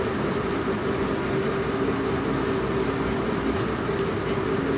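Fishing boat's engine running steadily, a constant hum.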